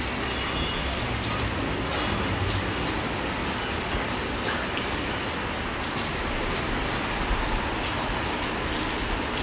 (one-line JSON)
{"title": "London Borough of Southwark, Greater London, UK - Construction Work at Blackfriars Bridge, Leaking Pipe", "date": "2013-02-01 13:32:00", "description": "Similar to previous recording but from a different position and with microphone focused on a leaking pipe.", "latitude": "51.51", "longitude": "-0.10", "altitude": "10", "timezone": "Europe/London"}